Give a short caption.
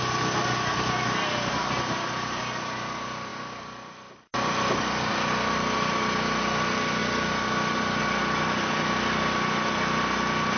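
Steady mechanical drone of running machinery.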